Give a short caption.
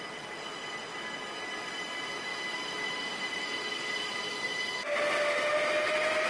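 Electric passenger trains in a station: a steady hum with several high, fixed whining tones from an electric multiple unit.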